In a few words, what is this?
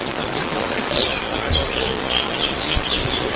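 bird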